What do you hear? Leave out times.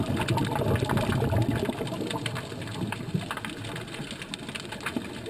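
A scuba diver's regulator exhalations heard underwater.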